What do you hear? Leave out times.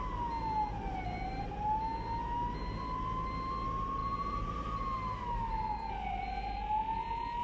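Ambulance siren wailing in a slow cycle: the pitch climbs gradually, falls away quickly.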